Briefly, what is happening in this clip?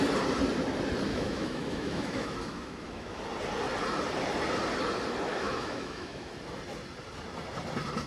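Freight train of open wagons, hauled by an ÖBB Taurus electric locomotive, passing close by.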